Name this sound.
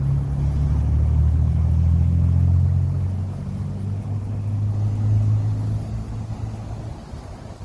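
vehicle engine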